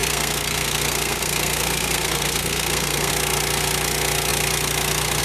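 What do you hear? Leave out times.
Woodland Mills portable band sawmill's engine running steadily under load while its band blade saws lengthwise through a squared log.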